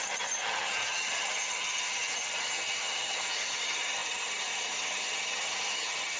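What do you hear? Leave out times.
Makita 5604R circular saw, blade tilted to a bevel, ripping a long pine strip along the grain.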